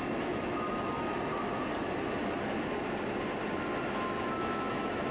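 Steady cabin noise of an Airbus A320-200 on descent, heard from inside the cabin: engine and airflow noise, with a faint steady whine.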